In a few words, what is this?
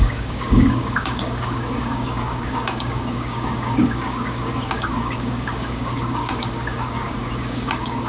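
clicking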